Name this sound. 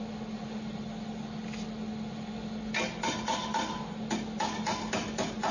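hammer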